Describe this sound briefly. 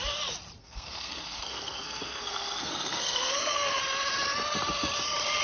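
Axial SCX24 1/24-scale RC crawler's small electric motor and gear train whining as it crawls over rock.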